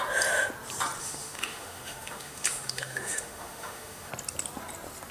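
Fingers scooping soft, wet noodles and egg in a steel bowl: small wet squelches and light clicks against the metal, followed by eating sounds at the mouth.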